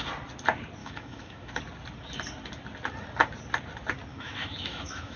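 Hands kneading pitha dough of rice flour, flour and semolina in a steel bowl: faint, irregular light clicks and taps as fingers work the dough against the metal.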